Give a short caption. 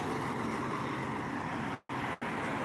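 Roadside traffic noise: a steady rush of passing vehicles on a highway.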